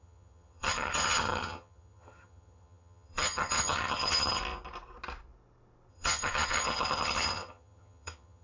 Sound effects > Objects / House appliances
OBJKey-Blue Snowball Microphone, CU Antique, Drop, Pick Up Nicholas Judy TDC
An antique key dropping and picking up.
foley, Blue-Snowball, Blue-brand, key, antique, pick-up, drop